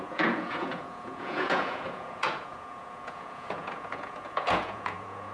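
Baking sheet slid onto the rack of a Panasonic Bistro countertop steam oven, clattering against the rails, then the oven door shut with a knock and light taps on the control panel; a low hum comes on near the end.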